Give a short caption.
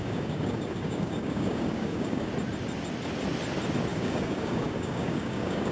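Steady wash of surf with wind buffeting the microphone, and faint rapid high calls from a royal tern squawking at another tern.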